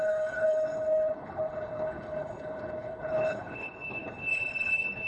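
Blackpool Balloon double-deck tram No. 701 passing on its rails, the wheels squealing in steady high tones; a little past halfway the squeal jumps to a higher, louder pitch.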